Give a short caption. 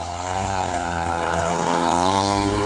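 Two large radio-controlled scale warplanes flying together, among them an A-24 Banshee on a single-cylinder two-stroke gasoline engine, their engines and propellers running steadily.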